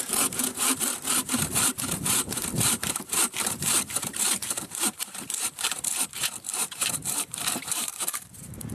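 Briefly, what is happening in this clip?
Bow saw cutting through a dead log with quick, steady back-and-forth strokes.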